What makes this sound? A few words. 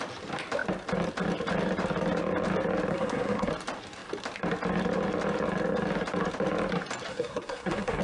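stick blender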